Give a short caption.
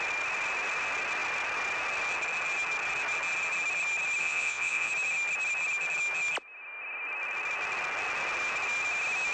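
Shortwave receiver audio in single-sideband: loud band hiss with the two steady tones of an RTTY signal.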